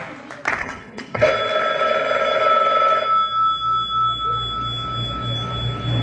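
A telephone ringing: one ring of about two seconds, starting a little over a second in, in the long-ring, long-pause cadence of a phone, over a low pulsing beat.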